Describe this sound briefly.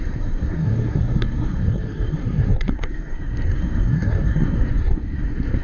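Jet airliner landing, heard from inside the cabin: a steady deep rumble of the engines and the wheels on the runway.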